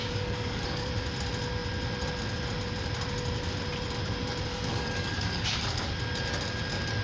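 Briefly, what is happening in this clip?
Lathe headstock speed-selector levers being shifted between gear positions, giving scattered clicks and clunks over a steady machine hum.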